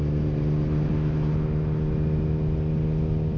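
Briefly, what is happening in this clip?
Motorcycle engine running under way.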